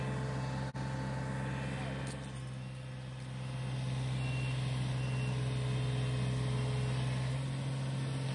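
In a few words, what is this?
excavator engine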